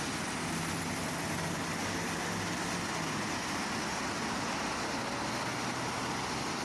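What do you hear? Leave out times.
Steady road traffic on wet roads.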